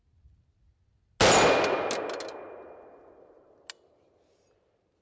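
A single AR-15 rifle shot, sharp and loud, echoing away over about two seconds: the check shot fired to test a freshly set scope zero. A short sharp click follows a couple of seconds later.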